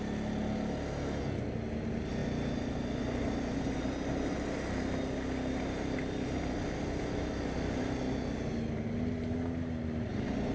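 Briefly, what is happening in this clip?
CFMoto 500A quad bike's single-cylinder four-stroke engine running under steady throttle while riding, heard up close from the rider's helmet camera. The engine pitch holds fairly even, shifting slightly a few times.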